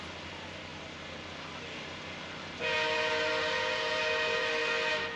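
MARC commuter train's horn sounding one long blast of about two and a half seconds, a steady chord of several notes, starting about two and a half seconds in over the train's steady low rumble.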